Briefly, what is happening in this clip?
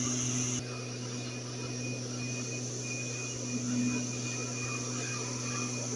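Motorized backpack mist-blower sprayer running steadily: a two-stroke engine drone under a high fan hiss.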